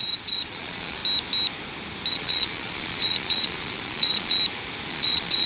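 DJI Mavic Air remote controller sounding its warning: pairs of high-pitched beeps, one pair every second, signalling that the drone is on its automatic return-to-home with the battery low. Underneath is a steady rushing noise.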